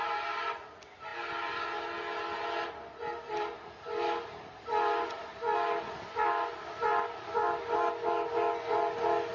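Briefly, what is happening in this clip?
Locomotive air horn sounding a chord in a series of blasts: a few long ones.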